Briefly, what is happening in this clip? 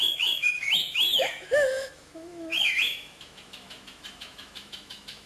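Pet cockatiel whistling and chirping.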